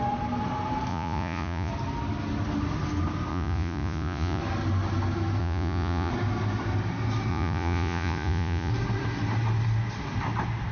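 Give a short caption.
Sydney Trains Waratah double-deck electric train accelerating away from the platform: the whine of its traction motors rises steadily in pitch over a steady low rumble of the cars rolling past.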